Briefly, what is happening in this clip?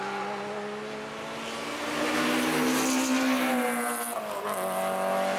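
Cars passing at speed one after another, their engines revving up and down through lifts and gear changes, the first a BMW E36 3 Series.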